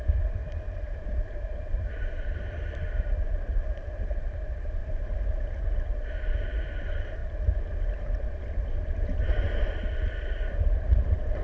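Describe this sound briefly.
Muffled underwater sound as heard by a camera housing: a steady low rumble of moving water.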